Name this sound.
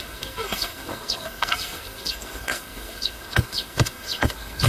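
digging tool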